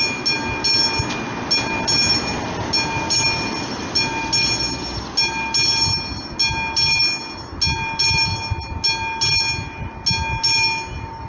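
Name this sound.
crossing bell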